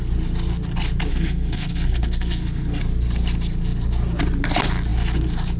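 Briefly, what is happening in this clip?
2021 Topps Series 1 baseball cards rustling and sliding against each other as gloved hands flip through a freshly opened pack, with scattered small clicks over a steady low hum.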